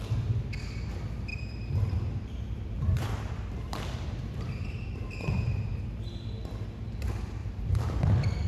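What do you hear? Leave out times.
Badminton play echoing in a large hall.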